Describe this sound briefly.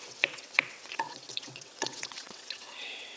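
Close-miked eating sounds: a wooden spoon scooping curry and rice from a ceramic bowl, with soft chewing and mouth clicks.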